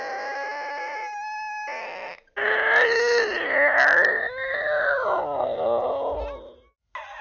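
Two people in turn imitating an animal call with their voices: first a steady held note for about three seconds, then, after a short break, a louder call that slides up and down in pitch for about four seconds.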